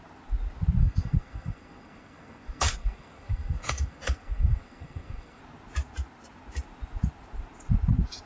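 Typing on a computer keyboard: irregular keystrokes, some single and some in quick little runs, each a sharp click with a dull thud under it.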